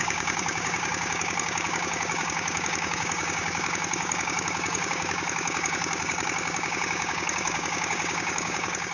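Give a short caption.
A fishing boat's deck-mounted diesel engines running steadily while the boat is under way.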